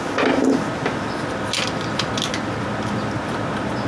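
A few light clicks and taps as the plastic and metal housing of a bullet IP camera is handled and the screws in its back are taken out.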